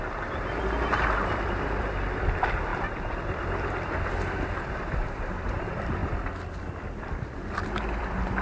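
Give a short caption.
A 2017 Ford Ranger Wildtrak 4WD's engine running steadily at low speed as the truck crawls through muddy, water-filled ruts.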